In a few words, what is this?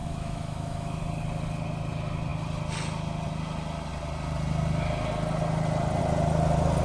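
garden tractor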